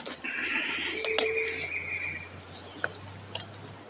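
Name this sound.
moka pot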